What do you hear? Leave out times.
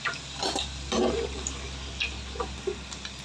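Metal spatula scooping fried saba bananas out of oil and knocking lightly against the frying pan and a stainless steel bowl: a few scattered light clinks and taps.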